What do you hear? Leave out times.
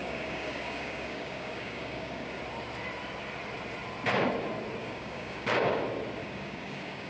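A car driving slowly up a steel ferry boarding ramp, heard from inside the cabin.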